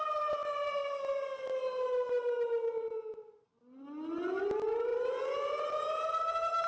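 Civil defense nuclear alarm siren winding down: its wail slides lower in pitch, nearly dies out about halfway through, then winds back up and settles on a steady tone near the end.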